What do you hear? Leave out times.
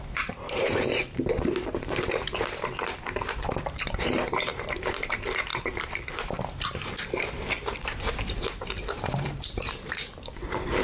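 Close-up mouth sounds of chewing and smacking soft strawberries and whipped cream, a dense run of wet clicks. A few louder sharp clicks from the metal fork on the tray.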